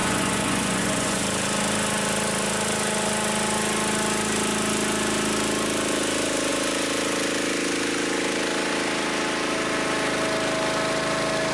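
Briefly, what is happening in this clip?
Gasoline-engine inflator fan running steadily at high speed, blowing cold air into a hot air balloon envelope during cold inflation.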